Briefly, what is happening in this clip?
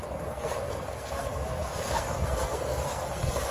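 Several people wading through knee-deep floodwater while pushing an inflatable boat, water splashing and sloshing around their legs, with wind rumbling on the microphone.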